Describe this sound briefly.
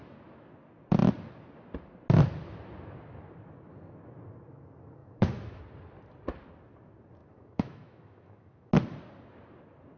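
Aerial firework shells bursting: about a dozen sharp booms, each trailing off in a rolling echo.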